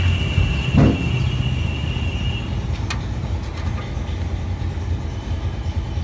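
Hand work with tools at a car's oil sump during an oil change: a sharp knock about half a second in and a fainter click about two seconds later. Under them a steady hum with a high whine dies away about two and a half seconds in, leaving an even low noise.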